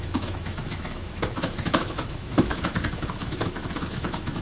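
Typing on a laptop keyboard: a faint, irregular run of light key clicks, several a second.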